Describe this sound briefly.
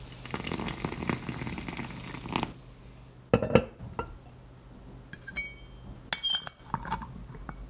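Porcelain and glass tea ware clinking and tapping in a series of sharp knocks.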